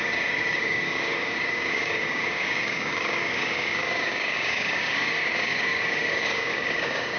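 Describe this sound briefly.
A small electric motor runs steadily with a high whine throughout.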